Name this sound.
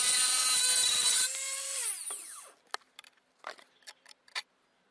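power tool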